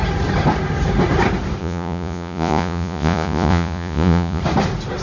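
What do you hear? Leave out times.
Inside a Class 483 electric unit (former 1938 London Underground tube stock) on the move: the wheels click over rail joints in an irregular clickety-clack over a steady running rumble.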